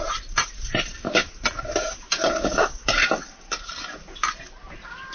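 A utensil stirring and scraping in a metal pot, quick clinking strokes for about four seconds, then quieter.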